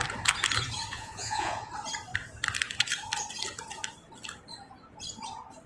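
A small plastic packet crinkling and crackling in the hands, a quick run of crackles that is loudest in the first three seconds and thins out after.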